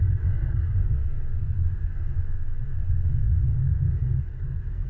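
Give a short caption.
A car driving on a packed-snow road: a steady low rumble of engine and tyres.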